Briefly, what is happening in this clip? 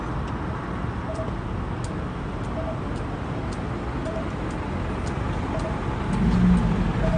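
Street traffic.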